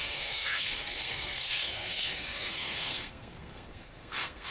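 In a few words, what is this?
spray can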